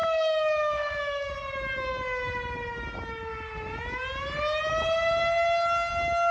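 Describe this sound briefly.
A loud, sustained siren-like tone.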